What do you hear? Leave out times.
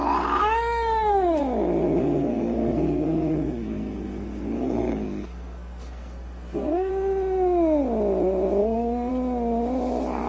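A domestic cat yowling: three long drawn-out calls that swoop down in pitch and trail into a low, wavering moan.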